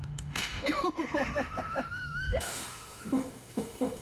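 A single sharp smack about half a second in, followed by a cry whose pitch slides up and down. It breaks off abruptly partway through into quieter room sound with a few brief voice sounds.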